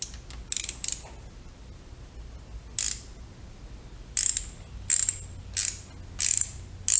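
Socket ratchet clicking in short bursts as it is swung back and forth, loosening the pinch bolt on a motorcycle engine's rear balancer adjuster. There are about seven bursts, spaced out at first, then coming roughly every two-thirds of a second in the second half.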